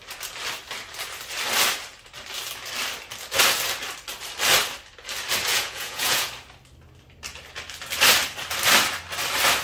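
Clear plastic bag crinkling and rustling in irregular crackly bursts while a chrome handlebar is pulled out of it.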